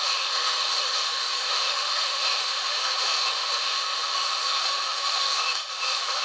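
Harrison lathe running, its tool taking a slow finishing cut along a metal shaft: a steady machining noise with a brief dip about six seconds in.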